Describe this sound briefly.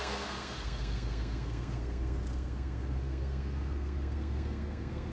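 A minibus driving past.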